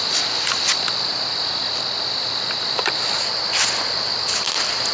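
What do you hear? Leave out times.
Steady high-pitched chorus of night insects, with scattered light crackles of steps on the leaf-littered trail.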